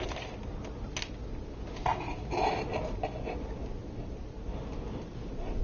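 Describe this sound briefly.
LEGO Technic plastic parts clicking and rattling as an axle is pushed through lift arms and the model is handled.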